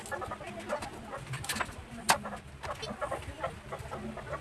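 Kitchen knife cutting and scraping the tough skin off cassava roots, with a few sharp clicks, the loudest a little past halfway. Faint bird-like calls carry on underneath, over a low hum.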